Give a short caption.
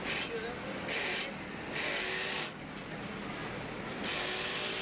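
Workshop noise from industrial sewing machines.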